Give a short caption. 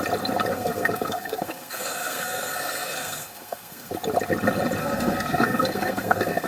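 Scuba diver breathing through a regulator underwater.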